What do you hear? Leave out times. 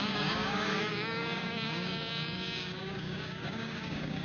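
Several small youth ATV engines (mini quads) running and revving as the quads ride past, their pitch rising and falling with the throttle.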